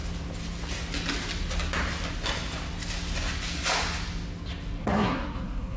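Scattered light knocks and handling noises, with one louder thump about five seconds in, over a steady low hum.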